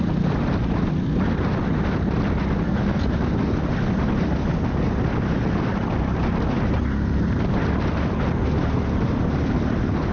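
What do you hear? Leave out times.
RiMO racing kart's engine running hard through a lap, with the drone of karts around it and wind over the microphone.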